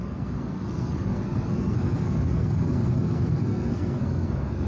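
Low rumble with a faint steady hum underneath, swelling somewhat about two to three seconds in; no speech.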